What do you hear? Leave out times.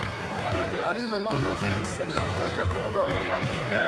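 Pickup basketball in a gymnasium: a ball bouncing on the hardwood floor, sneakers squeaking in short high chirps, and players' voices calling out across the court.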